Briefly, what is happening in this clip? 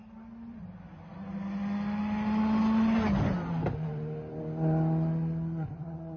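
Rally car engine at full throttle.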